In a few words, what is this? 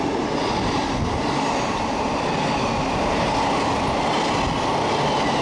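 freight train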